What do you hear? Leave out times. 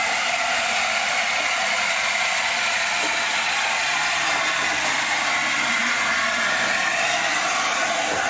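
LNER A4 three-cylinder Pacific steam locomotive running past at speed: a steady, noisy running sound.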